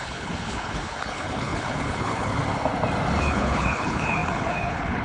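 Steady street traffic noise from vehicles on a road. It swells a little about halfway through as something passes close by.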